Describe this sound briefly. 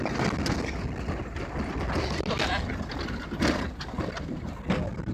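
Pickup truck driving over a rough dirt road, heard from the open back: steady engine and road rumble with wind buffeting the microphone and occasional knocks and rattles.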